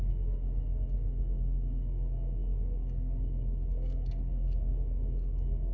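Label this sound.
chewing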